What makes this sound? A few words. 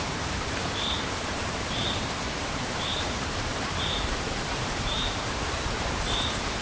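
rain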